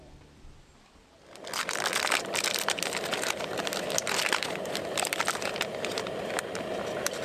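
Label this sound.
plastic wrapper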